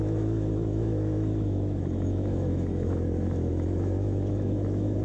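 Dirt bike engine running loudly under way, at a fairly steady pitch with slight wavering.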